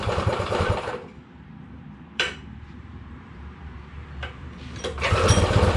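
Baja Warrior mini bike's small single-cylinder engine running, with its idle speed being adjusted: it runs fast for about a second and a half, drops to a low, much quieter idle, and picks up again about five seconds in. A single sharp click sounds near the middle.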